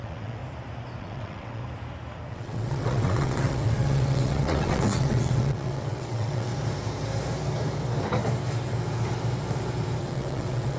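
Diesel engines of construction plant, a tracked excavator and a dumper, running steadily with a low hum. It gets louder about two and a half seconds in, and a few sharp knocks sound through the middle.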